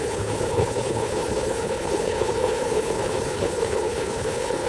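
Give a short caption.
Water spraying steadily from a hose onto charred wood mulch, an even, unbroken rush of spray.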